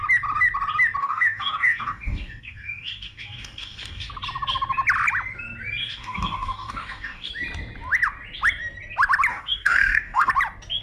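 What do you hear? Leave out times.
White-rumped shama singing loudly in rapid, varied whistled phrases and repeated note series, mixed with sharp clicking "tak" calls.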